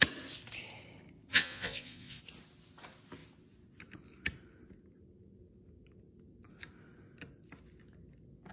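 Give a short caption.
Hand tools clicking and clinking against a chrome-plated Porsche Recaro seat hinge as locking pliers pinch its tabs and a screwdriver is worked by the hinge shaft.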